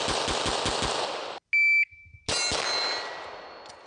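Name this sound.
gunfire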